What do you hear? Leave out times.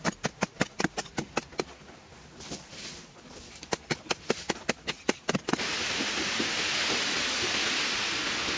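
Hand digging tools striking hard earth: a few scattered blows.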